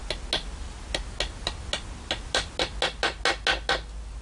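Small hammer tapping a thin nail into a wooden frame: about fourteen strikes, a few light taps first, then quicker, harder blows about four a second, stopping about four seconds in.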